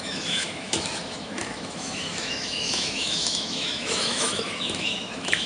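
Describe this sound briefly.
Fingers mixing rice with curry on a steel plate and chewing, with occasional sharp clicks. Small birds chirp throughout in the background.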